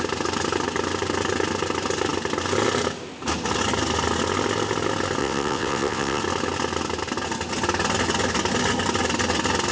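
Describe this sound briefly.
Turbocharged 350 small-block Chevy V8.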